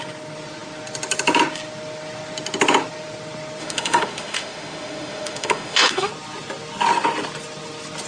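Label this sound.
mallet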